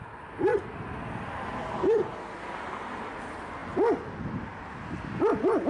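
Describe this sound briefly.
A dog barking.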